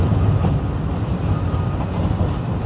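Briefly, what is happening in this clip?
Diesel engines of Caterpillar 395 hydraulic excavators working under load, with knocks and clatter as rock is loaded into the haul trucks.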